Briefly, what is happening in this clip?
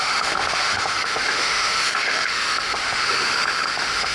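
A steady machine drone runs throughout, with frequent short clicks and knocks from hands working at a steel container close by.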